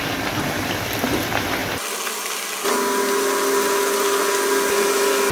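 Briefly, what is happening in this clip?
Parotta shallow-frying in hot oil in a pan: the oil sizzling and bubbling in a steady hiss as the layered flatbread crisps.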